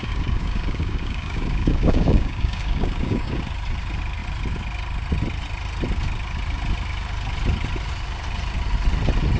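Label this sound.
tractor engine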